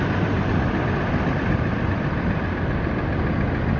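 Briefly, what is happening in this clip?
Steady rumble of a beach-launch tractor's engine pushing a ski-boat across the sand, mixed with the wash of breaking surf.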